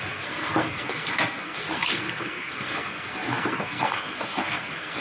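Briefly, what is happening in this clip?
A hand mixing dry wheat flour and sugar in a steel bowl: faint rustling and scraping with scattered soft, irregular taps and clinks.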